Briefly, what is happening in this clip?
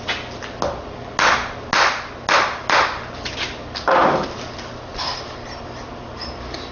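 Metal-on-metal knocks from hydraulic cylinder parts and hand tools being handled during reassembly.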